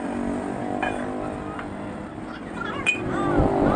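A motor vehicle engine running, growing louder near the end, with a few sharp metal clinks of truck steering-knuckle parts being handled about two seconds in.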